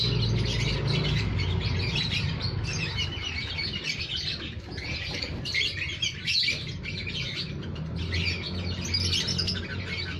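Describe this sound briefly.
Many lovebirds chirping at once, a dense, continuous chatter of rapid high chirps.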